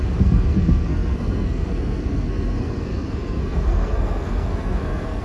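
Loud, uneven low rumbling noise.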